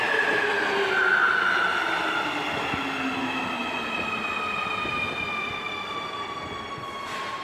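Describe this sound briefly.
Nuremberg U-Bahn train braking into a station: the electric traction motors whine, several tones falling steadily in pitch over the rumble of wheels on rail as it slows to a stop.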